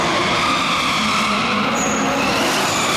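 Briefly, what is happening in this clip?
Nissan 200SX drift car's engine revving hard, its pitch swinging up and down again and again as the car is held in a slide, with tyres squealing against the concrete.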